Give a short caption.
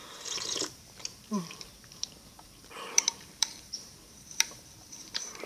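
Close-up eating sounds.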